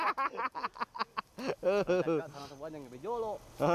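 Men's voices: a man laughing in a quick run of short bursts, then talking.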